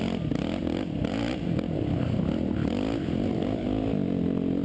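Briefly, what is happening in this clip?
Yamaha YFZ450X sport quad's single-cylinder four-stroke engine under hard riding, its pitch rising and falling over and over as the throttle is worked on and off.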